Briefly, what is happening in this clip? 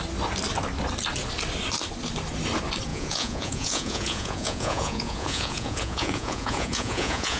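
Two people eating rice and curry with their hands: chewing and lip-smacking, with fingers squishing and scraping rice on the plates. A steady stream of irregular wet clicks and smacks.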